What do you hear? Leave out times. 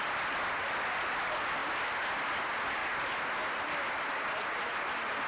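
Audience applauding, loud and steady.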